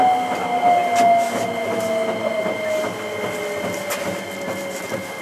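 Hankyu 9300 series electric train's traction motors whining, the tone falling slowly and steadily as the train slows. A few faint sharp clicks come through over the whine.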